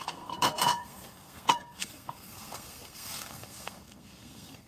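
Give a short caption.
Soft rustling over a low rumble.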